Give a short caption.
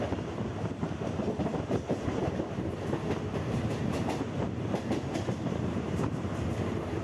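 Moving passenger train heard from inside the carriage: a steady running rumble with the wheels clattering over the rails.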